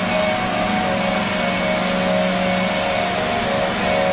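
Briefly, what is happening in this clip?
Droning soundtrack: a dense cluster of held tones over a steady rushing hiss, with no beat or pauses.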